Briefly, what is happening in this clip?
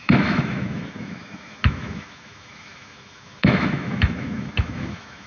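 Aerial fireworks shells bursting: a string of sharp booms at irregular intervals, each trailed by a rolling echo.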